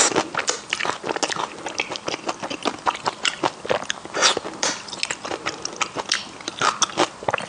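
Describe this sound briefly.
Close-miked eating of spicy stir-fried rice noodles.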